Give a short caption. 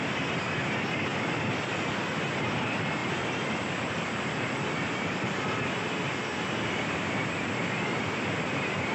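Large DJ sound-system speaker stacks playing at full volume at close range, overloading the recording into a steady, distorted roar with no clear beat.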